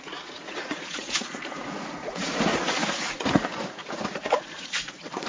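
Ice scoop scraping and crunching through slush and ice chips in an ice-fishing hole, with irregular scrapes and clicks and a longer rough scrape near the middle.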